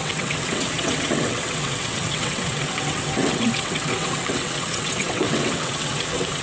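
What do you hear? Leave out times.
Potato pakoras deep-frying in hot oil over a medium flame: a steady sizzle and bubbling.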